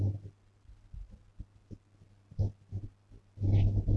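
Pause in a voice-over: a steady low hum with a few faint short noises, and the voice coming back in near the end.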